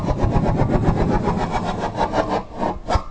Sound effects > Objects / House appliances
My fingers sliding on the metal opening of the kitchen ventilation system